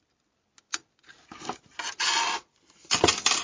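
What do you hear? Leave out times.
Handling noise of a circuit board being picked up, moved and turned over on a wooden workbench.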